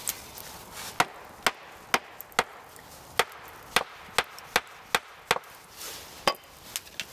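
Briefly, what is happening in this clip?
Hatchet chopping wood on a chopping block.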